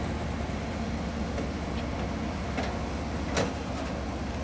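Low steady rumble of an Amtrak passenger train alongside the platform, with one short sharp sound about three and a half seconds in.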